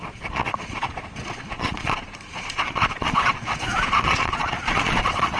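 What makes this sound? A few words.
footsteps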